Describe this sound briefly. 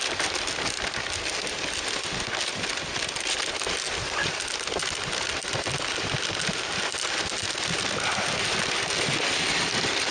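Dog sled travelling over snow: a steady crackling, crunching hiss of the runners and the team's paws on the snow.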